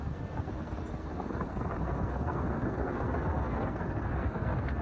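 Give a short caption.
Car driving along a road.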